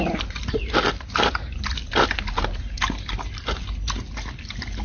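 A puppy eating soft food from a plastic bowl: irregular wet chewing and lapping clicks.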